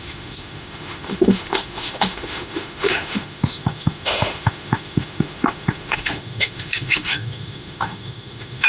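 Knife cutting food on a plate: a run of irregular sharp taps and clicks, a few a second at their busiest, with soft rustling between.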